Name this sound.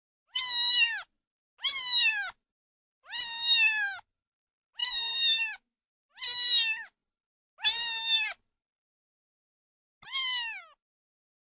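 cat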